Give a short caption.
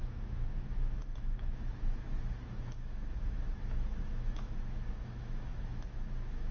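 Steady low electrical hum over room noise, with about nine short, sharp clicks spaced irregularly through it: a computer mouse being clicked while editing on screen.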